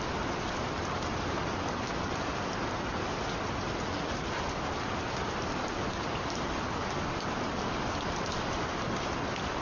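Steady rain: an even hiss dotted with scattered sharp drop ticks.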